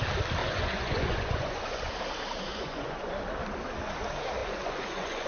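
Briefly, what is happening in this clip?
Sweetwater River's current running over riffles in a steady rush.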